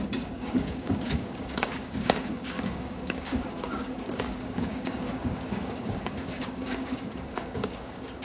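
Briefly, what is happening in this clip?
Platform tennis rally: sharp knocks of paddles striking the ball at irregular intervals.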